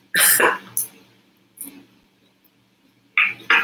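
A woman coughing: a short double cough about half a second in and another near the end, with a light click between them.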